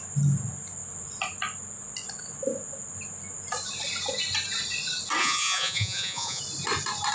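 A sheet of glass picked up and handled on a wooden table: scattered light clicks and taps, with one louder scrape about five and a half seconds in and a few more clicks near the end.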